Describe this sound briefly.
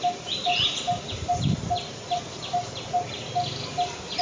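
Birds calling in the treetops.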